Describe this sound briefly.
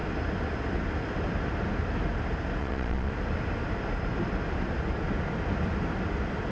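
CSX freight train of covered hopper cars rolling past, its wheels on the rails making a steady low rumble, heard from inside a car.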